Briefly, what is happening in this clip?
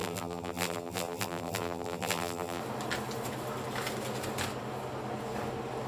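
A paper soup-mix sachet crinkling and being torn open.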